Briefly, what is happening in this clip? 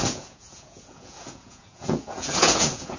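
A dog and a rooster tussling on a leather couch.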